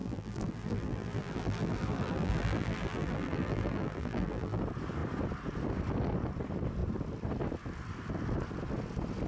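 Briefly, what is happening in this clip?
Strong wind buffeting the microphone of a camera riding on a road bicycle: a loud, dense, flickering low rumble with rushing noise above it.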